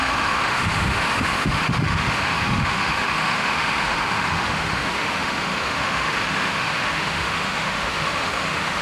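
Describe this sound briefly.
Level crossing warning bell ringing continuously while the crossing lights flash, over the idling engines of the waiting vehicles.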